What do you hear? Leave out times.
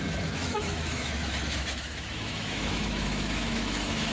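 Steady diesel engine and road noise inside the cab of an Ashok Leyland Dost pickup truck on the move.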